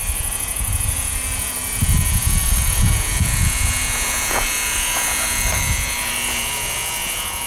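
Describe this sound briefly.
Distant buzzing whine of the HobbyZone Super Cub RC plane's electric motor and propeller, its pitch drifting slowly as it flies overhead.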